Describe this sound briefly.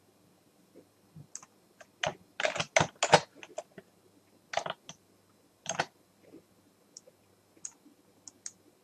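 Sparse clicks of a computer keyboard and mouse.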